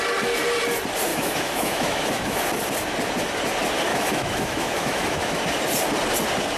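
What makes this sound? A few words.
steam train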